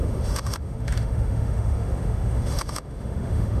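Camera shutter clicks from a Sony A7s, a few near the start and a pair about three seconds in, over a steady low rumble and a faint steady high whine.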